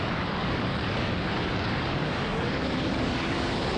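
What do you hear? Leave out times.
Snowmobile running steadily at trail speed, its engine and track drone buried in a heavy low rumble of wind buffeting the microphone.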